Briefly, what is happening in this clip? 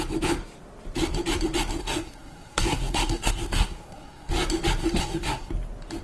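Lemon being zested on a metal rasp grater.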